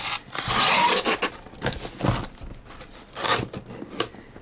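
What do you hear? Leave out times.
A cardboard shipping case being slit open with a utility knife and its flaps pulled apart.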